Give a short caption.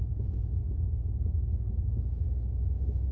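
Cabin view of a Ford Mustang being driven: a steady low road and drivetrain rumble, with a few faint clacks here and there from the front end. The owner puts the clacking down to worn front sway bar end links.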